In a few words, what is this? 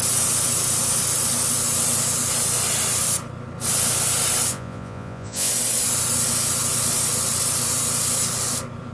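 airbrush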